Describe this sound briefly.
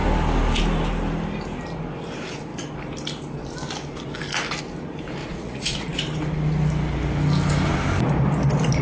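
Close wet eating sounds as beef rib meat is chewed and sucked off the bone by hand: scattered small wet clicks and lip smacks over a low steady hum.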